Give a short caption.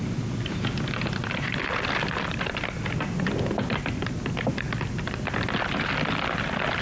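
Paper bag crinkling as a bottle is pulled out of it.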